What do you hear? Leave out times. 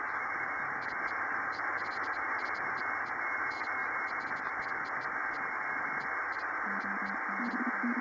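Shortwave receiver hiss from an amateur HF transceiver tuned to the 15-metre CW segment.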